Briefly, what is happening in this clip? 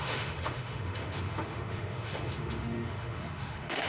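A washcloth being rubbed with soap in a shallow plastic basin of water by foot: small splashes, wet rubbing and scattered knocks over a faint low hum.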